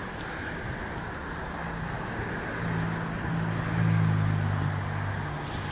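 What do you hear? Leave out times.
Road traffic on the neighbouring highway bridge.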